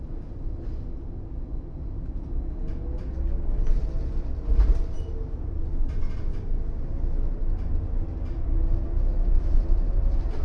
vancouver, pender street, bus drive
in a city bus, driving downtown - automatic voice announcing the next bus stops
soundmap international
social ambiences/ listen to the people - in & outdoor nearfield recordings